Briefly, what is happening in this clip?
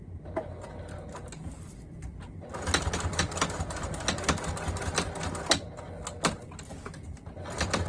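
Sewing machine stitching in four short runs with pauses between, the needle going up and down rapidly. It is sewing a strip of Velcro down through fabric, a few stitches at a time with backstitching, to make the Velcro extra secure against being pulled open.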